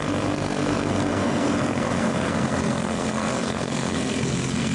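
Racing karts' small single-cylinder engines running at speed on a dirt oval, a loud steady drone.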